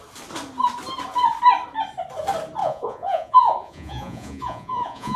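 Puppies whimpering: a string of short, high whining cries, many falling in pitch, starting about half a second in.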